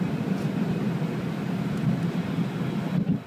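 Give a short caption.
Airliner engines at takeoff power heard from inside the cabin, over a loud rolling rumble with a couple of thumps.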